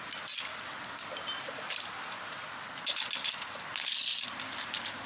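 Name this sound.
metal tools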